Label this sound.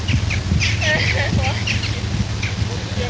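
horse hooves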